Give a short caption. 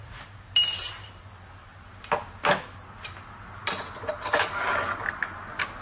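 Scattered metallic clinks and knocks of hand tools and the steel workpiece against a machine vise on a milling machine's rotary table.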